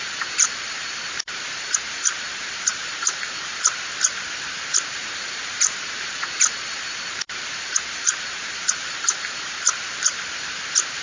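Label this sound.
bat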